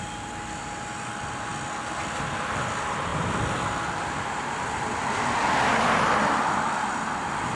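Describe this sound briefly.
Road traffic on the street: about five vehicles pass one after another, each swelling and fading.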